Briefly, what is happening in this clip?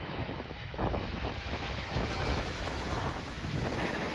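Boeing 777 twin-jet airliner passing low overhead on final approach, gear down.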